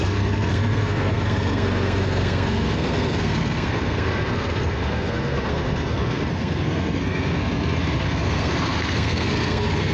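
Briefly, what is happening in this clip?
Motor vehicle engine running steadily amid street traffic noise.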